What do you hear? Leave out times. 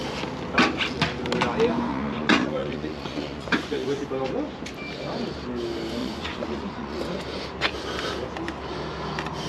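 Handling noise from a handheld camera: rustling of clothing against the microphone and a few sharp knocks, with faint talking in the background.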